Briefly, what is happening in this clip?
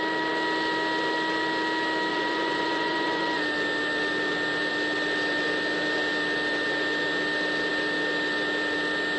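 Electric motor and propeller of a radio-controlled model aircraft, heard from a camera on board.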